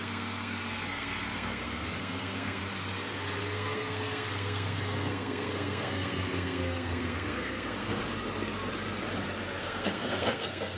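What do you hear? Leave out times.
Diesel engines of a tracked excavator and a wheel loader running under load with a steady low drone, with a few sharp knocks along the way.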